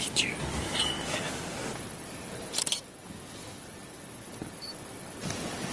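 Hushed whispering voices, with a brief sharp click about two and a half seconds in.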